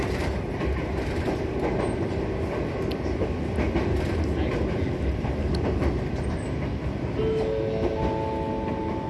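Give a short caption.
Electric train running through open country, heard from inside the carriage: a steady rumble with occasional faint clicks from the wheels.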